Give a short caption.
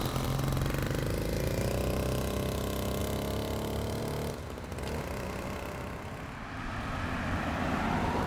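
Small two-stroke engine of a motorized bicycle with a jackshaft gear kit, running under way as the bike is ridden along a street.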